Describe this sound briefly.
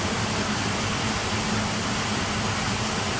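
Steady, even rushing noise with a faint low hum, unchanging in level.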